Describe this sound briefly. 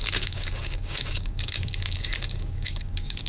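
A foil trading-card booster pack being torn open by hand.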